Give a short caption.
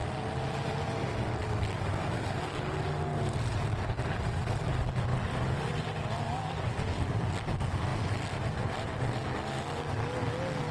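Several V8 demolition derby cars' engines running and revving at once, their pitches rising and falling over one another continuously.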